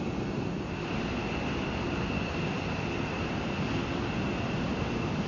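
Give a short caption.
Distant F-15 Eagle fighters' jet engines running as the jets taxi: a steady rushing drone with a thin high whine.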